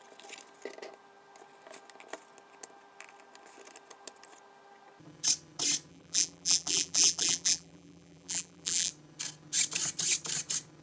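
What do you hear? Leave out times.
Small clicks and taps of hand work on a steel pushrod and cardboard fuselage.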